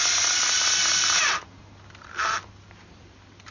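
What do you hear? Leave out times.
Ryobi cordless drill/driver driving the screws of an RC truck's differential case.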